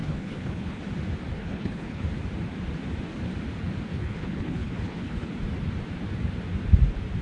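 Wind rumbling on the microphone, a steady low buffeting, with one louder low thump near the end.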